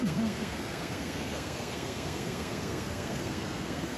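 Steady rush of stream water pouring over a small stone weir. A brief voice cuts in just after the start.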